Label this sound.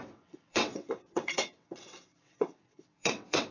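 hammer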